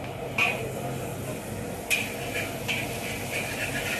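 Char kway teow stir-frying in a wok: the noodles sizzle steadily while a spatula scrapes and strikes the wok, with sharp scrapes about half a second in and again halfway through. The sizzle grows louder after the second scrape.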